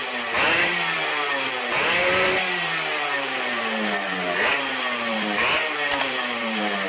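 Two-stroke single-cylinder motorcycle engine running and being blipped on the throttle: the revs jump up sharply about four times, each time falling away again.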